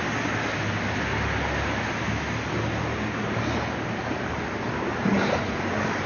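Steady hiss of heavy thunderstorm rain pouring onto floodwater covering a street. There is a brief knock about five seconds in.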